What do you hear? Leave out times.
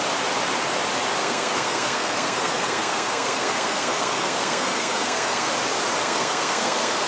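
Mountain brook cascading over boulders in a narrow rock gorge: a steady rush of water that holds the same level throughout.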